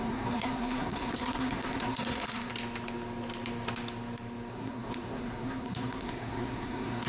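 Scattered light clicks and taps at irregular intervals over a steady low hum, with a momentary dropout shortly after the start.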